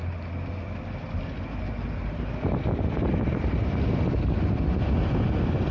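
Wind rushing over the microphone and a low rumble from a moving vehicle, recorded out of its window; the wind buffeting grows louder about two and a half seconds in.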